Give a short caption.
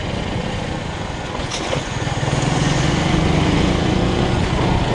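Motorcycle engine running at low road speed, heard from the rider's own bike along with wind and road noise.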